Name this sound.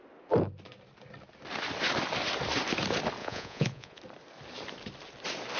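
brush rustling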